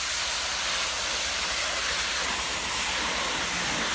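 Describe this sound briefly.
Ball-valve pressure-washer wand spraying a continuous jet of water onto concrete steps: a loud, steady hiss of the spray, with a low steady hum underneath.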